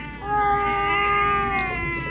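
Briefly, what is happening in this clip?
Domestic cat caterwauling, the drawn-out warning yowl of a cat squaring off against another cat.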